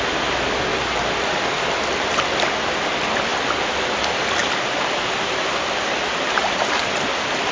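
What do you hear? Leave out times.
Steady rushing noise of pool water, with small splashes or clicks now and then.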